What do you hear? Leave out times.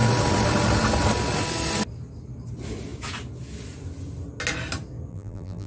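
Scroll saw running steadily as its blade cuts through acrylic sheet.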